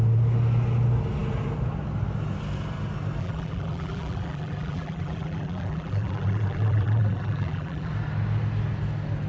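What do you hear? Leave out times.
Distant road traffic: a steady wash of noise under a low engine drone that swells and fades several times.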